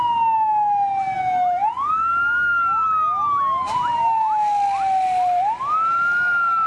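Fire truck siren wailing. Each cycle rises quickly and then slowly falls, repeating about every four seconds. A second siren with quicker rising sweeps overlaps in the middle, and the sound cuts off just before the end.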